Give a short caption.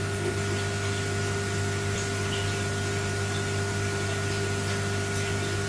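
Steady low hum with a few fainter steady higher tones over faint hiss, unchanging throughout.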